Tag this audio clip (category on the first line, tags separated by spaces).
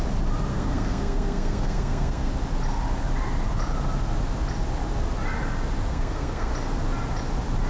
Soundscapes > Nature
alice-holt-forest natural-soundscape sound-installation raspberry-pi Dendrophone weather-data phenological-recording data-to-sound soundscape modified-soundscape artistic-intervention nature field-recording